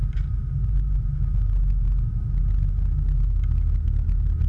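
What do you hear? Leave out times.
A vessel's engines running, a steady low rumble with a faint steady whine above it.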